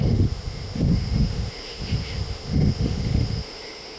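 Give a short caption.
Steady high chorus of night insects such as crickets.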